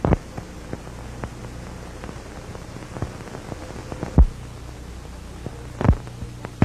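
Low steady hum and hiss with a few sharp clicks and pops scattered through, and a short crackling burst about six and a half seconds in: background noise of an old recording between two commercials.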